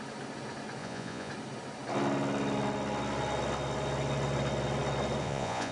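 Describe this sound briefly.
Milling machine spindle starting up and running steadily.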